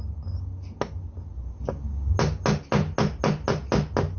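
Light taps of a small steel hammer on the side of a gold ring held against a steel bench block, knocking the bent ring level. A single tap about a second in, then a quick even run of about eight taps, roughly four a second.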